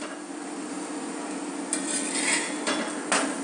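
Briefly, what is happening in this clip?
Rice-flour roti with greens cooking on a hot tawa: oil sizzling.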